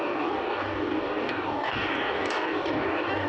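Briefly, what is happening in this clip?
Steady rushing background noise with scattered light clicks and knocks as the plastic halves and drum of a laser toner cartridge are handled.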